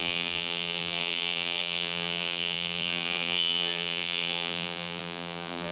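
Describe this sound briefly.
Loud, steady hissing machinery noise in a metal-cutting workshop, with a faint low hum underneath.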